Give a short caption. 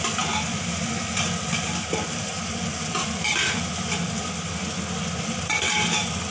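Boiled red lentils and shredded banana stem sizzling in a hot, oily spice masala in a metal kadai while a flat metal spatula stirs them, with short scrapes and knocks of the spatula against the pan now and then.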